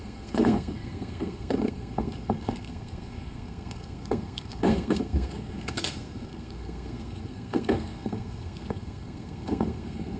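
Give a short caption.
Toyota A340 automatic transmission parts being handled on a steel workbench as sealing rings are fitted on the center support: scattered light metal clicks and clinks.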